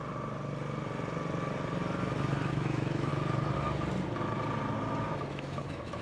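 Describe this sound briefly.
Small vehicle engines running steadily on a street: a bajaj auto-rickshaw coming along the road and a motor scooter going past.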